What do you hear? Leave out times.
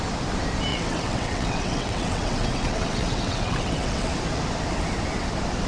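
Steady outdoor background noise: a low rumble with an even hiss over it, holding level throughout.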